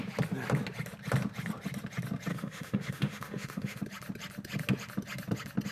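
Hand-pump plunger of an Autoglym Easy Sprayer pressure sprayer being worked up and down, a stroke between one and two times a second, building pressure in the bottle.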